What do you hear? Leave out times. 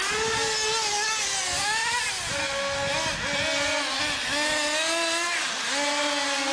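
Several HPI MT2 nitro RC monster trucks running at once, their small nitro engines revving up and down in overlapping whines that keep rising and falling as the trucks accelerate and slow.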